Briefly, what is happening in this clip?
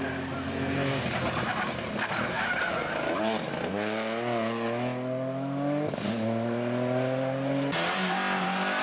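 Rally cars taken one after another through a tight tarmac bend. Each engine is revved hard, its pitch sweeping down on braking and climbing again through the gears as it accelerates away.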